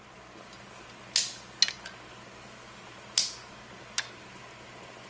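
Dry long macaroni snapped in half by hand: four crisp snaps in two pairs, the first of each pair louder.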